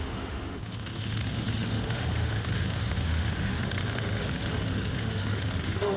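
A man urinating: a steady splashing stream, with a long low fart underneath it.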